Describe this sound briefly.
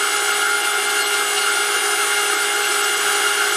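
Brushless electric motor driving a gear-type oil pump, running at a steady speed with a steady whine.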